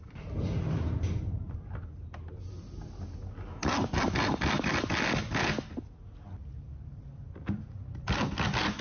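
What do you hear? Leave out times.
Screwdriver driving screws into a chainsaw's housing as the cover is fitted.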